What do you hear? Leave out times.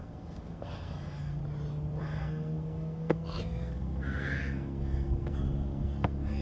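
A man breathing hard during burpees.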